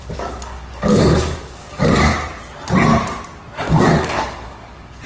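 Great Dane barking four deep barks about a second apart, a play bark inviting the others to play.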